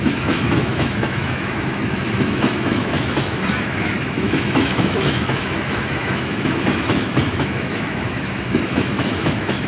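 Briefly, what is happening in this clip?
Coal train's freight cars rolling past.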